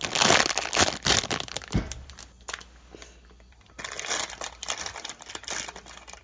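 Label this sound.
plastic bag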